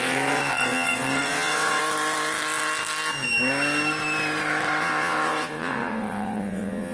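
BMW 3 Series saloon rally car accelerating hard out of a hairpin, the engine note climbing and dropping back at gear changes near the start, about three seconds in and about five and a half seconds in, then holding steady as it pulls away.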